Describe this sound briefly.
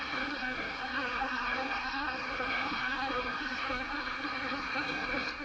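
JCB Fastrac tractor driving on the road, its engine and transmission whine slowly rising in pitch.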